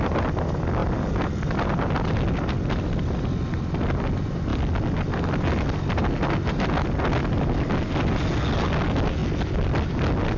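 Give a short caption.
Heavy wind buffeting on the microphone of a moving motorcycle, over the steady running of motorcycle engines at road speed.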